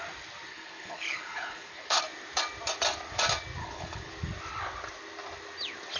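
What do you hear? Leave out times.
Chickens clucking.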